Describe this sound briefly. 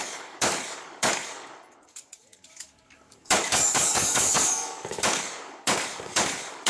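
Semi-automatic pistol fired in strings of sharp shots.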